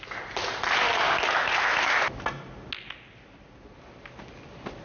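Brief audience applause lasting about a second and a half, set between sharp clicks of snooker balls: one click right at the start, and two more just after the applause.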